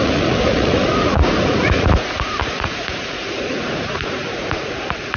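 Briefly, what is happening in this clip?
Steady wind and surf noise at the water's edge.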